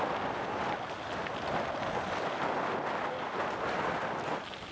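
Wind buffeting the microphone: a steady rushing noise that eases a little near the end.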